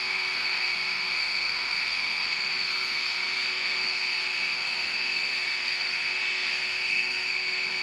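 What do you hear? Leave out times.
Rolls-Royce Dart turboprop engines of a taxiing Vickers Viscount, a loud, steady high-pitched whine over propeller and engine noise.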